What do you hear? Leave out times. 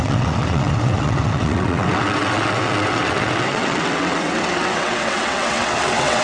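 Two drag-race cars, one of them a twin-turbocharged Mustang, running loudly at the starting line.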